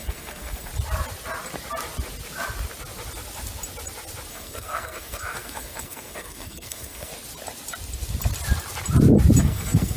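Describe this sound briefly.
A dog panting.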